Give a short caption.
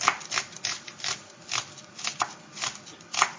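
Chef's knife chopping a red onion on a wooden cutting board.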